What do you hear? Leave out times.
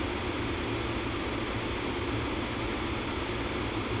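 Steady hiss with a low rumble on an open conference-call line, unchanging throughout; the recording has a sound-quality fault that its uploader could not explain.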